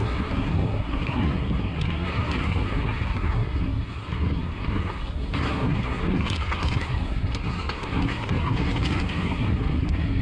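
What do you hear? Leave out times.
Mountain bike riding down a dirt forest singletrack: a steady rush of wind over the microphone with tyre noise on dirt, and frequent rattles and knocks from the bike over bumps.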